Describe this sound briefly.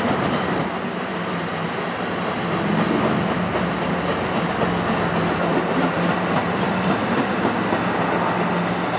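NJ Transit double-deck MultiLevel commuter coaches passing at speed.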